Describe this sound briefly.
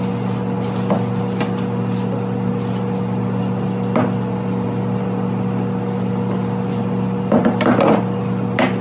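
A router table chamfering the edges of a walnut and purpleheart cutting board, cutting in passes with short breaks between.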